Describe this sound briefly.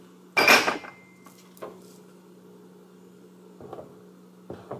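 Plastic measuring spoon tapped quickly and repeatedly against the rim of a plastic container, in runs of sharp clicks, knocking sticky corn syrup off the spoon.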